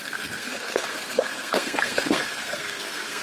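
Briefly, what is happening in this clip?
Steady trickle of running water into a pond, broken by irregular sharp splashes as sturgeon and carp break the surface to take floating food pellets.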